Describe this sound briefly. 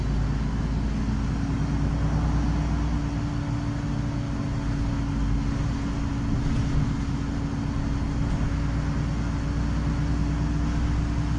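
Ride inside an articulated city bus on the move: a steady drive hum with continuous road and tyre noise from a wet road surface.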